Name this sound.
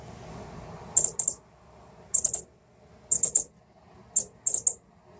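cardinal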